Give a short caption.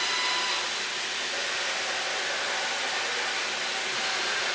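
Milltronics HMC70 CNC horizontal boring mill running through an automatic tool change.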